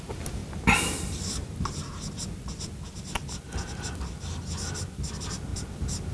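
Dry-erase marker writing on a whiteboard: faint, short scratchy strokes as the words are written out.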